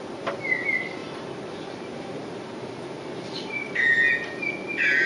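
Bird calling outdoors: a short whistled chirp about half a second in, then a louder run of flat whistled notes over the last two seconds, over steady background noise.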